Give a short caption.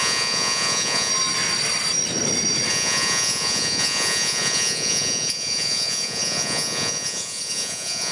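Steel wheels of a slow-moving passenger train, a diesel locomotive and stainless-steel coaches, squealing against the rails on a curve, several high squealing tones at once.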